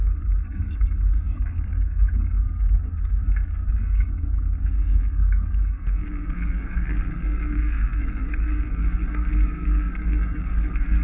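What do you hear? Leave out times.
Wind buffeting the microphone as a steady low rumble.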